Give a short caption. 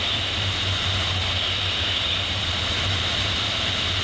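Steady rush of airflow over a PIK-20 sailplane in gliding flight, heard as wind noise on a camera mounted on the glider's tail. It is an even hiss, strongest in the upper range, over a low hum, and does not change.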